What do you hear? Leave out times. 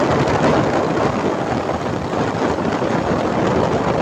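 Wind rushing over the microphone of a motorcyclist riding at speed, mixed with road and engine noise.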